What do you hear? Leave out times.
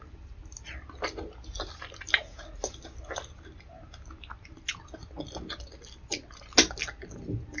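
Close-miked chewing and wet mouth sounds from eating leafy vegetable soup with fufu by hand, with frequent sharp smacks and clicks.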